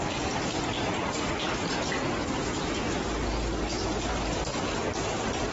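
Rain dripping: scattered drops landing on wet concrete and puddles over a faint steady patter, with a brief low rumble around the middle.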